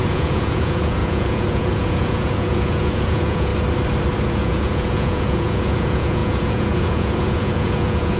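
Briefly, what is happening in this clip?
Sherp amphibious ATV's diesel engine running steadily under load, heard from inside the cab, with the noise of the vehicle moving over ice.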